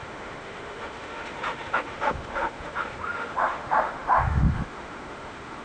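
Dog barking in a quick run of about nine short barks, roughly three a second, with a low thump near the last of them.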